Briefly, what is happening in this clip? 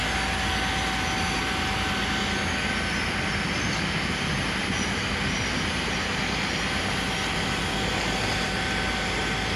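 LIUDU TOP3400C automatic hot-air PVC welder running while it welds a membrane seam.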